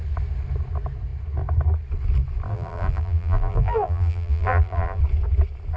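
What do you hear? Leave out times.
Wind buffeting the microphone in a steady low rumble, over the rush and splash of water from a windfoil board flying across choppy sea, with irregular splashes throughout.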